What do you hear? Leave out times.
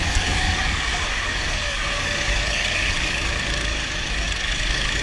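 Onboard sound of a rental go-kart lapping an indoor track: the kart's motor pitch climbs along each straight and drops back into the corners, over a steady low rumble.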